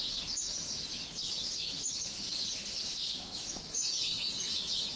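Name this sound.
bird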